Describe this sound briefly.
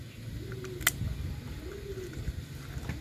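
A dove cooing.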